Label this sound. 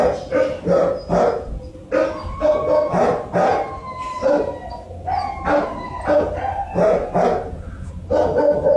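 dog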